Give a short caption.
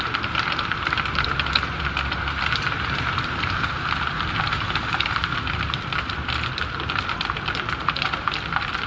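Rain falling steadily, a dense even hiss full of fine drop ticks.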